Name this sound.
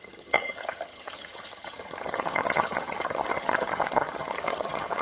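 pot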